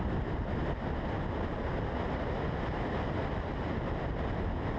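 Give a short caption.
Car driven at track speed, heard through a roof-mounted camera's microphone.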